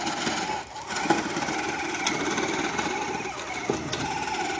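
Battery-powered ride-on toy ATVs running their electric motors and gearboxes with a steady whine, pulling against each other on a chain. The whine dips briefly about a second in, with a couple of sharp knocks.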